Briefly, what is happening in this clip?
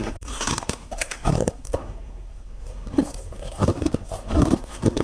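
Close-miked biting and chewing of a chunk of white, frosty freezer ice: many crunches in quick succession, with short pauses between bites.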